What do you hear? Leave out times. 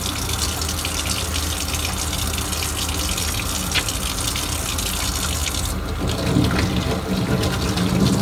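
Faucet water running steadily into a sink while hands are scrubbed under the stream.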